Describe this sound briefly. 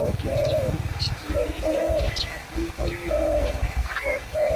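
Dove cooing faintly.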